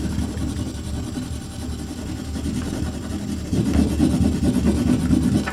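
Wax crayon being rubbed back and forth on paper pressed against a board as a fin is shaded: a low, scratchy rubbing that grows coarser about three and a half seconds in.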